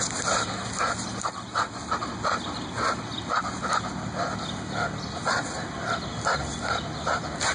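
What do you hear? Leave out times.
A brindle dog chewing and tugging at a torn-up basketball.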